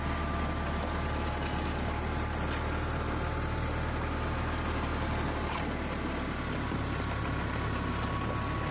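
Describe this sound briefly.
Compact tractor engine running steadily while its front-loader bucket scrapes along a concrete pad, pushing up hay with a crunching, scraping noise.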